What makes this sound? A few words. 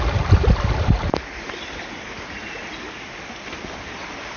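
river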